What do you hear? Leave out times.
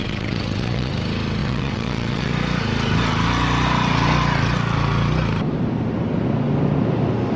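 Honda CT125 Hunter Cub's single-cylinder engine running.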